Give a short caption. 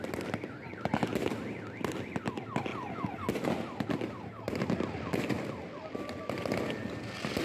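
Firecrackers and fireworks going off in dense, rapid bangs and crackles. A car alarm sounds among them, first with repeated rising and falling sweeps.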